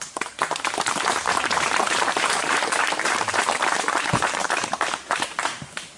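Audience applauding: scattered claps that quickly swell into steady applause, then thin out to a few last claps near the end.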